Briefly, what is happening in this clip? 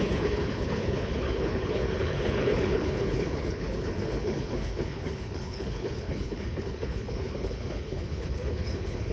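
Freight cars of a long train rolling steadily past at close range: the continuous rumble of steel wheels on the rails.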